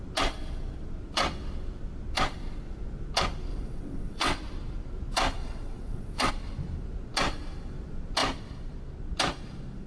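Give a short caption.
A clock ticking.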